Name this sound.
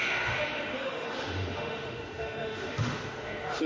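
scoreboard horn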